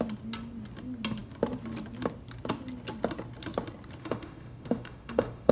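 A utensil stirring thick mashed sweet potatoes in a stainless steel Instant Pot inner pot, clicking and scraping against the metal sides in irregular knocks about three times a second. A steady low hum runs underneath.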